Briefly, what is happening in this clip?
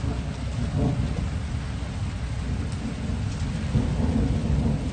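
Thunder rumbling low and continuously, swelling and fading in several long waves.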